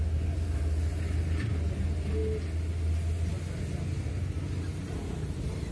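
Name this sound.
engine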